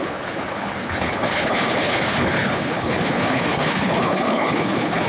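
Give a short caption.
Historic Carris street tram rolling on its rails amid city traffic of cars and tuk-tuks.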